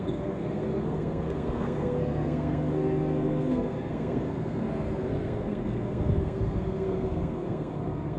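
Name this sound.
engine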